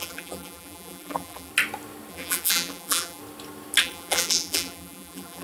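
Mouth sounds of eating fufu with ogbono soup: a run of about seven or eight sharp mouth and lip smacks while chewing, starting about one and a half seconds in.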